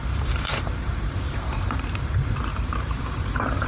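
A few light clicks and taps as a tea bag is handled over a glass mug, then cold water starting to pour into the glass near the end.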